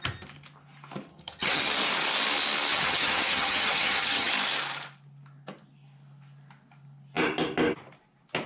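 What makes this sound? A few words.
power tool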